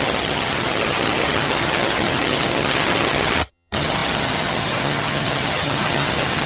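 Fast-flowing water rushing through the salmon ladder and the river below it, a loud steady rush that drops out for a moment about three and a half seconds in.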